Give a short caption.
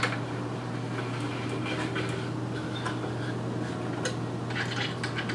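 Scattered light metallic clicks and clinks of a hex key working the propeller bolts on a paramotor's prop hub, over a steady low hum.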